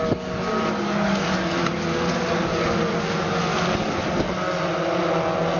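A pack of BTCC touring cars racing through a corner, several 2-litre turbocharged four-cylinder engines running at once. Their pitches overlap and rise and fall as the cars brake, change gear and accelerate away.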